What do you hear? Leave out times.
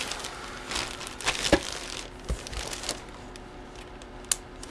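Clear plastic bag crinkling and rustling as a jersey inside it is handled and smoothed flat, with a few sharper snaps of the plastic.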